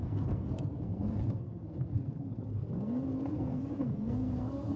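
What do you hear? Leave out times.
VW Golf Mk3 estate's engine, heard from inside the cabin, revving up and down as the car is driven hard on a gravel road.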